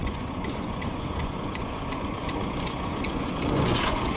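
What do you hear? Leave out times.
Steady rumble of wind and road noise while riding a bicycle.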